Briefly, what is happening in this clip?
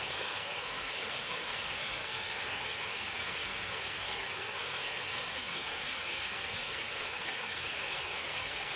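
Steady rush of flowing water, as of a stream or small waterfall, with a constant high hiss and no breaks or changes.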